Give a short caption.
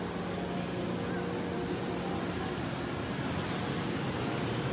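Steady drone of running woodworking machinery on a factory floor: a continuous low hum with a fainter higher tone above it.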